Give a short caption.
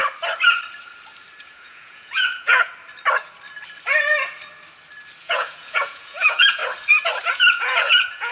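Beagles baying and yelping on a rabbit's trail.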